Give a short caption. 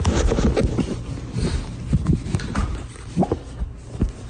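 Close-up eating sounds: chewing and mouth noises.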